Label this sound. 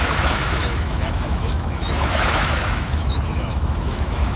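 waves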